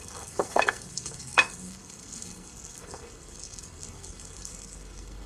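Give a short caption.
Sliced porterhouse steak sizzling on a hot serving platter: a steady, high-pitched hiss. A serving fork clinks against the platter a handful of times.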